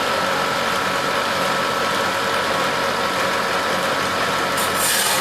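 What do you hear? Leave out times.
Hand-held turning chisel cutting a wooden spindle on a wood lathe.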